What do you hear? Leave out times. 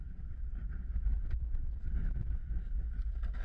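Wind buffeting the microphone of a snowboarder's action camera, a steady low rumble, over the hiss and scrape of the snowboard sliding and carving through snow.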